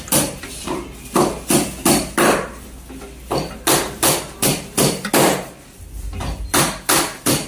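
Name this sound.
knocking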